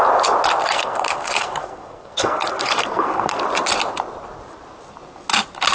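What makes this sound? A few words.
shotgun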